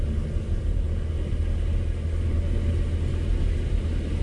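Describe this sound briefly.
A car being driven along a snow-covered mountain road, its engine and tyres giving a steady low rumble.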